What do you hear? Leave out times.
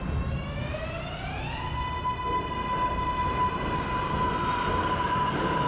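Kawasaki R188 subway train sitting at the platform with a steady low hum.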